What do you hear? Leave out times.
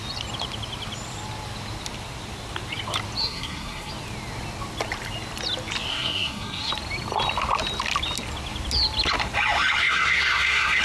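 Outdoor lake ambience heard from a kayak: a steady low rumble, scattered short bird chirps and a few light knocks.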